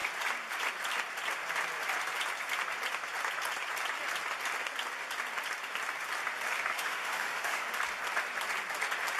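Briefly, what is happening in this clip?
Large audience applauding steadily, a dense, even clapping that does not let up.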